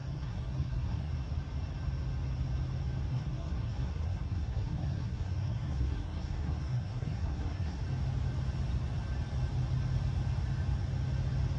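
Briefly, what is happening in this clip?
A low, steady rumble that slowly grows louder.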